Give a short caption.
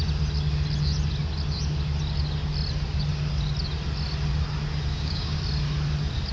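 A Boeing 787-8's Rolls-Royce Trent 1000 turbofans running at taxi power as the airliner rolls by.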